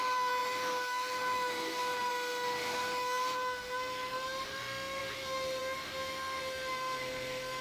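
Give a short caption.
Air-powered random orbital sander running on old wagon-gear wood: a steady high whine whose pitch wavers slightly as it works.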